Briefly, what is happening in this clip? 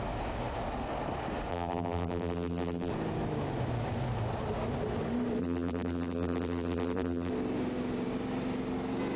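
Car engine heard from inside a moving vehicle, first running and shifting pitch.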